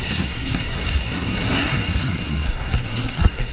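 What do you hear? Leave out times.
2014 KTM 250 XC-W two-stroke dirt bike engine, revving up and dropping again and again as the rider accelerates and shifts. A heavy low rumble from the ride runs under it and is strongest in the later part.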